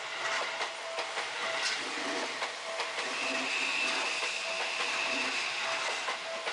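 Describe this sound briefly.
Seibu 001 series Laview electric limited express passing close by, its wheels clattering over the rail joints.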